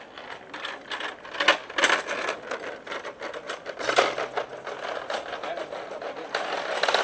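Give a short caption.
Small wheels of a hand trolley rattling rapidly over paving stones as it is pushed along, with a few louder clatters.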